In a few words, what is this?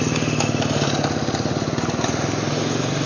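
motorcycle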